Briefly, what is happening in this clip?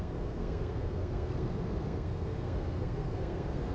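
Chevrolet Colorado ZR2 Bison pickup driving steadily over soft beach sand: a steady low rumble of engine and tyres.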